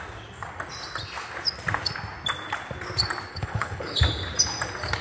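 Table tennis rally: the ball clicking off the bats and bouncing on the table in an irregular run of sharp knocks, with other rallies clicking faintly in the background. Short high squeaks of shoes on the sports hall floor come in between.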